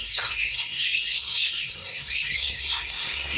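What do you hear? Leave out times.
Many small birds chirping and twittering at once.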